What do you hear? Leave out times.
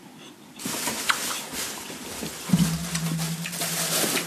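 Close-miked chewing of a mouthful of hibachi fried rice.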